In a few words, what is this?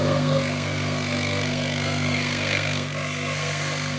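bench grinder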